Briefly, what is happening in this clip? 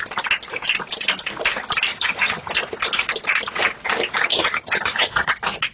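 Audience applauding.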